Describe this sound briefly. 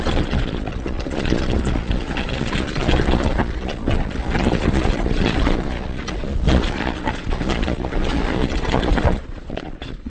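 Mountain bike ridden down a rough trail of wet rocks and roots: a continuous rattle and clatter of tyres, chain and frame over the rough ground, with many sharp knocks.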